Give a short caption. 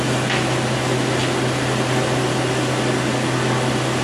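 Steady low hum with an even hiss from a fan-type motor running in the room.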